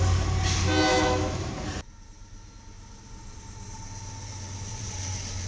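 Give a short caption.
Freight locomotive air horn sounding close by.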